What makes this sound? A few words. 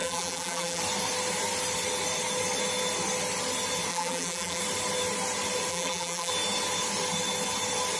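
paint sprayer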